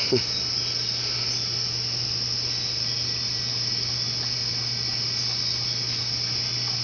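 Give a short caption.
Steady, high-pitched chorus of insects, with a low steady hum underneath.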